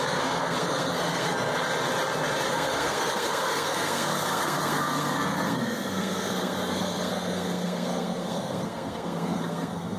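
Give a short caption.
Outboard boat engines running at speed over the rush of wind and water.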